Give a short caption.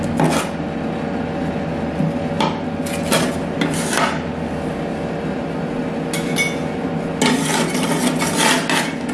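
Two steel spatulas chopping and scraping avocado on the frozen steel plate of a rolled ice cream machine.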